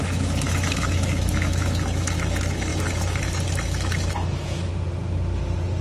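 Hot water poured from a metal vessel into a steel pot over a lamb shoulder: a steady splashing pour that eases off about four and a half seconds in, over a low steady hum.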